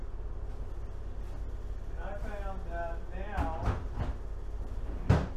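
A refrigerator door shutting with a single sharp thump about five seconds in, with a couple of lighter knocks before it, over a steady low hum.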